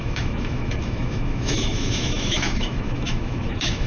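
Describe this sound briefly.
X-Acto craft knife cutting black foam core board along a metal ruler: faint scratchy strokes of the blade.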